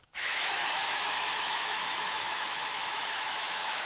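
Electric hand drill: a sharp click, then the motor spins up, its whine rising for a moment before it runs steady at full speed.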